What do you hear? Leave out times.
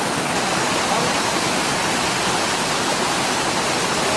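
Running water, a steady rush with no breaks.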